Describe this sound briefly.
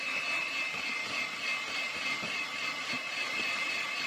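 Electric hand mixer running steadily with a constant whine, its beaters whirring through cake batter in a plastic bowl.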